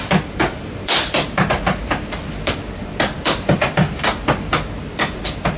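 Hands patting and tapping on a person's body: a string of sharp, irregular taps, roughly three or four a second.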